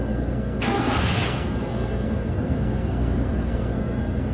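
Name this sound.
truck engine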